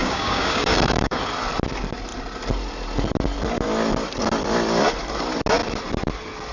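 Dirt bike engine revving up and down as the bike picks its way over a rocky trail, heard from a helmet camera, with a few knocks along the way.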